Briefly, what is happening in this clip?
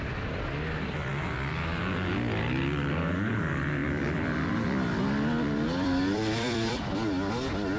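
On-board sound of a TM Racing 250 motocross bike's engine under race riding, its pitch rising and falling over and over as the rider opens and closes the throttle and shifts through the gears.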